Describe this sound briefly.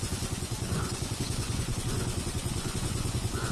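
Motorcycle engine running steadily at low revs, a fast, even pulsing with no revving up or down.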